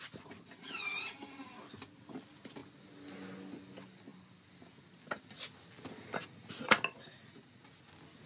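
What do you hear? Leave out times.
Hand tools clinking and knocking against metal while a tire is being changed.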